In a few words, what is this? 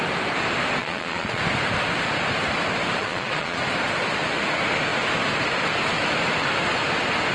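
rain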